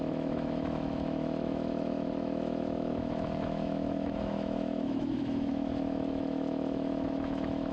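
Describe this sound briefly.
Kawasaki Ninja 400's parallel-twin engine running under way, its note holding steady and slowly rising, with four brief dips in pitch that quickly recover.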